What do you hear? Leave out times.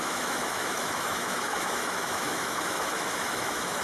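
Steady rain falling, an even hiss with scattered louder drop ticks.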